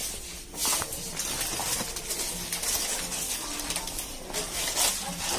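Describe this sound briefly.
Crinkling and rustling of plastic-wrapped instant noodle packets being handled on a shelf, in sharp bursts several times, over a low murmur of shop noise.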